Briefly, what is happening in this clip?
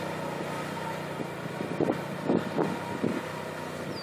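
ATV engine running steadily and slowly fading as the machine moves away.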